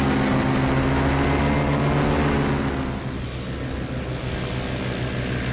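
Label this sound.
paramotor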